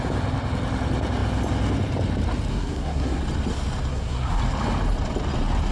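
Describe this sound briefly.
Snowplow truck on snow-chained tyres with a front plow blade driving past, its engine running steadily and growing louder as it comes close, loudest mid-way.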